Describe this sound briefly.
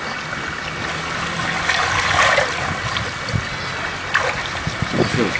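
Water trickling and splashing softly as a wet fishing net is lifted and handled in shallow river water.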